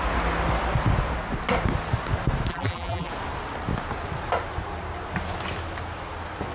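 Footsteps on loose debris and fire-damaged boards, a scattering of sharp clicks, cracks and snaps from about a half to four seconds in, over a steady low rumble.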